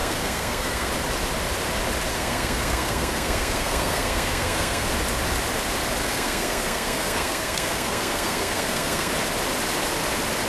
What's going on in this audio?
Rain and thunder in the countryside
Recorded from a window of a farmhouse. You hear the heavy rain coming down in the garden, water dripping from the roof and thunder.
Recorded in Gasel, Switzerland.
ambiance, weather, thunder, raindrop, ambient, storm, fieldrecording, lightning, thunderstorm, raining, recording, rain, dripping, atmosphere, thunder-storm, ambience, field-recording, soundscape, field, drops, nature, raindrops